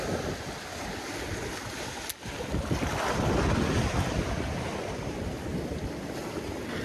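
Small waves washing in over rocks and shallows, with strong wind buffeting the microphone. One wash swells louder a little past the middle, and a single sharp click comes about two seconds in.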